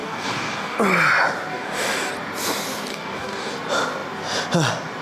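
A man's effort sounds while straining through a set of cable bicep curls: two groans that fall sharply in pitch, one about a second in and one near the end, with short forceful breaths between them.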